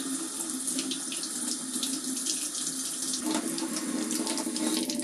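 Tap water running steadily and splashing over fingers and a small metal die held in the stream. The flow cuts off suddenly near the end.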